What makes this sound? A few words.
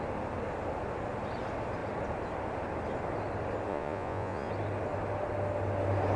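engine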